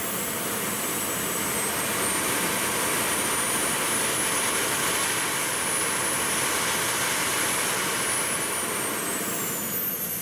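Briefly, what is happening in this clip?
JetCat P180 model jet turbine running on the ground with a high whine.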